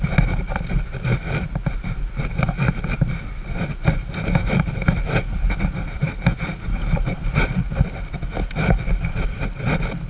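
Low rumble and frequent knocks and rattles from a vehicle-mounted camera jolting over a bumpy dirt trail, with wind on the microphone.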